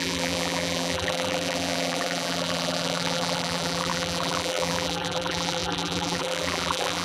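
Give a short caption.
Jigsaw running steadily as its blade cuts through a white board.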